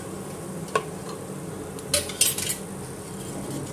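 Wooden spatula stirring whole spices and fried onion slices in hot oil in a metal pot, with a low sizzle as the spices are tempered. A single tap comes about a second in, and a short run of clattering scrapes against the pot comes about two seconds in.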